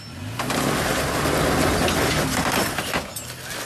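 Toyota Tacoma's engine working hard as its tyres spin in loose dirt and rock, spraying gravel, the noise building over the first two seconds. A few sharp knocks around three seconds in, from rock against the truck or tyres.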